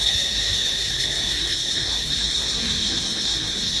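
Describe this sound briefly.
Steady, high-pitched chorus of insects, an even unbroken drone.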